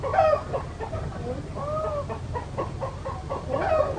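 Chickens clucking faintly in a pen, a run of short clucks about three or four a second, with a louder call about half a second in.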